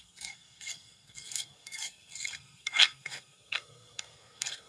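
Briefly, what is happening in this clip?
Metal spoon scraping and clinking against a stone mortar (cobek) as ground chilli spice paste is scraped out, in irregular short strokes with a longer scrape and a few sharper clinks.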